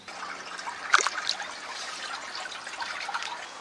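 Water splashing and trickling, with a sharper splash about a second in.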